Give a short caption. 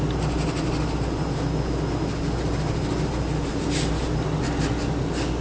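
Pencil sketching on paper.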